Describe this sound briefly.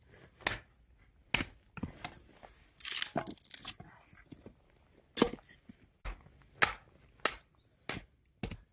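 A wooden baton knocking a large knife down through frozen hazel sticks to split them.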